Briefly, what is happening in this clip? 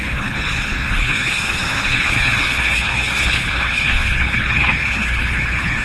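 Caterpillar 312B hydraulic excavator's diesel engine running under load as it digs and loads soil: a steady low rumble with a steady high whine over it, swelling a little now and then as the arm works.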